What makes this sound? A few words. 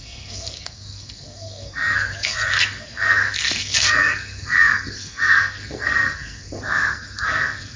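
crow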